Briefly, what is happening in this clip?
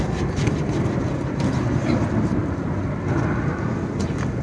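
A towel wet with denatured alcohol wiping and rubbing across a glass door pane. It is faint, with scattered light irregular taps over a low steady hum.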